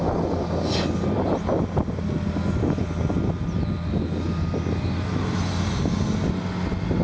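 Excavator's diesel engine running steadily as the boom and bucket-and-thumb lift a gripped log away from the ground, with a short knock about half a second in.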